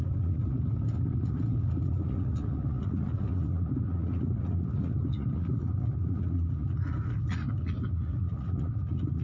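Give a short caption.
Car engine and tyre noise heard from inside the cabin while driving: a steady low rumble, with a thin steady whine above it.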